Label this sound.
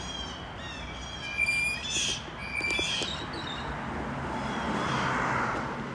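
birds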